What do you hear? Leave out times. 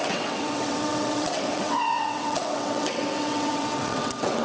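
Factory machinery running with a steady hum and scattered metal clanks and knocks.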